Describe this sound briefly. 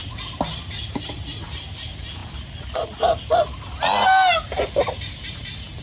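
Domestic geese honking.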